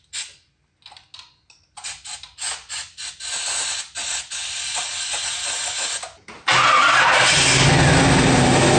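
Short hissing squirts of aerosol starting fluid into the carburetor. About six and a half seconds in, the crate 350 small-block V8 suddenly fires and settles into a steady run.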